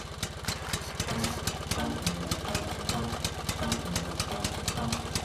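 Tractor engine sound with a steady, rapid, even chugging of several beats a second.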